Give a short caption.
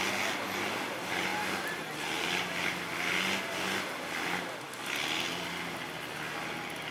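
Diesel lorry engine running hard under load. After a sudden cut, a Nissan truck's engine revs up and down as it strains to drive out of loose dirt, with people's voices around it.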